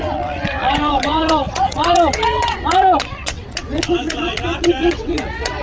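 Several voices calling and shouting across a football pitch, their pitch swooping up and down. From about a second in, a quick run of sharp taps, several a second, sounds under the voices.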